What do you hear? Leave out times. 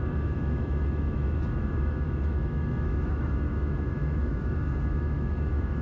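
Airbus A320 cabin noise during the climb after takeoff: a steady, deep rumble of the jet engines and airflow, with several steady whining fan tones above it.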